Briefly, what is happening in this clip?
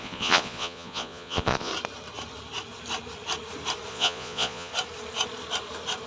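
Honeybees buzzing around an open hive as a frame of bees is handled.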